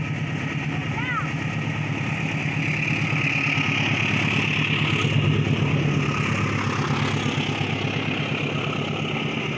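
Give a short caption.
Diesel-electric locomotive and passenger coaches passing slowly, held to about 20 km/h by a speed restriction over new switches and sleepers.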